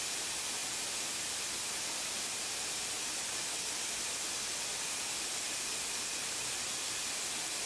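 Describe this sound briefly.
Steady, loud hiss of a running Tessilmeccanica Saronno BCF yarn production line, with a few faint steady tones under it.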